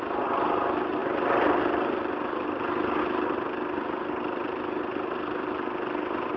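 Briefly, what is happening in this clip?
Industrial machinery running steadily in a metal foundry: a constant drone with a steady hum under it, swelling briefly a few times.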